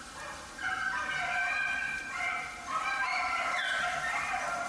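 A pack of beagles baying on a rabbit's trail, several voices overlapping in drawn-out, falling howls: the hounds are running the track.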